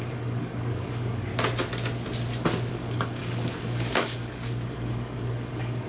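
Metal clinks and clatters from a rotisserie spit and its forks being handled and an aluminium foil pan being moved, in a cluster between about one and a half and four seconds in, over a steady low hum.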